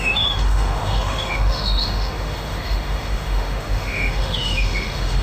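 Small birds chirping, short scattered calls one after another, over a low steady rumble of outdoor background noise.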